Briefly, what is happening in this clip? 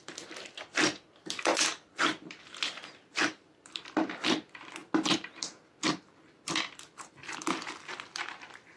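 Slime mixed with small round beads being squeezed, folded and stretched by hand: irregular wet squelches with crackly pops and crunches.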